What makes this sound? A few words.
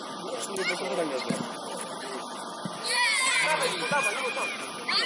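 player shouts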